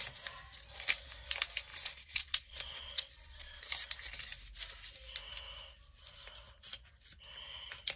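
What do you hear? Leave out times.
Lined notebook paper rustling and crinkling as a narrow strip is folded and wrapped around a paper latch, with small crackles throughout.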